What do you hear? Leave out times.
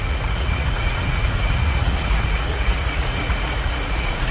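Steady rain falling.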